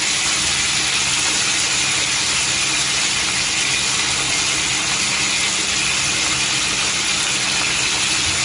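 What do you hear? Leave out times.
Tanigue (Spanish mackerel) steaks frying in butter with garlic, a steady sizzle.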